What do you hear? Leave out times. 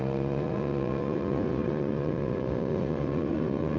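Honda Vario 110 carburettor scooter engine, bored up to 55 mm (about 130 cc), accelerating at wide throttle.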